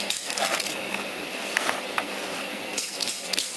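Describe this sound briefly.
A spray booth's extractor fan runs with a steady drone, under repeated short bursts of aerosol spray and handling clicks from a Tamiya TS-38 gun metal spray can painting plastic model parts.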